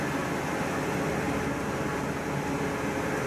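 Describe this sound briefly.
Bus engine drone and road noise heard inside the moving bus, steady throughout.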